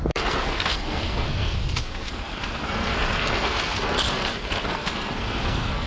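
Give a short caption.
Canyon Spectral:ON electric mountain bike descending a dirt forest singletrack. Steady wind rush on the camera's microphone mixes with tyres rolling over dirt, and a few sharp knocks from the bike over bumps.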